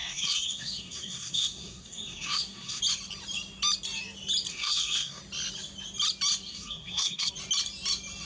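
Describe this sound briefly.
A flock of rainbow lorikeets and other lories calling without pause as they feed.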